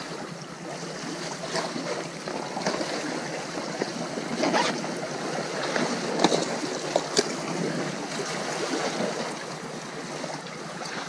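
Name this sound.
sea waves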